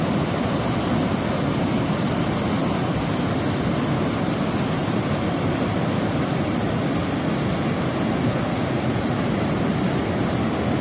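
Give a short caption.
Steady rushing roar of a fast mountain river running in whitewater rapids.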